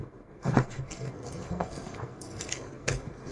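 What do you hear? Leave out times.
Thick woven cotton floor mat being folded and handled.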